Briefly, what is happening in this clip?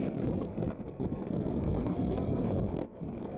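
Steam-hauled passenger train under way, heard from an open carriage window: the steady rumble of the coaches running over the track, mixed with wind buffeting the microphone.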